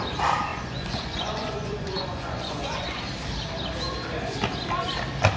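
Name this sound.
voices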